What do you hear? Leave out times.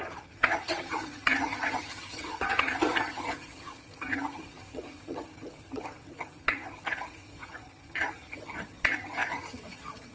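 A steel spatula stirring and scraping a spice paste frying in mustard oil in a coated kadai, with the oil sizzling.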